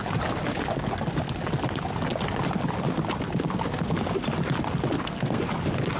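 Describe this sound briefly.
Hoofbeats of a group of ridden horses moving over dry ground: a dense, irregular clatter of many overlapping hoof strikes at a steady level.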